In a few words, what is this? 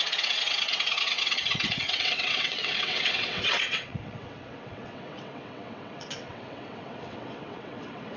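angle grinder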